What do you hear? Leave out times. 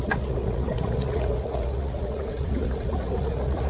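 Wind noise on the microphone over small waves lapping against a paddleboard, steady and low, with a few faint ticks.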